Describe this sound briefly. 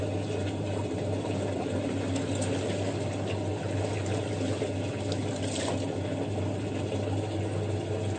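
Wet clothes being lifted, squeezed and dunked in a plastic tub of rinse water.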